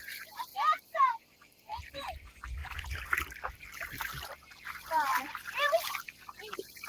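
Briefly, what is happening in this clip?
Feet wading and splashing through shallow water.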